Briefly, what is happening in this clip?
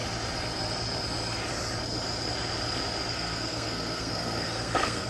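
Small handheld butane torch hissing steadily as its flame scorches the edges of carved wooden letters.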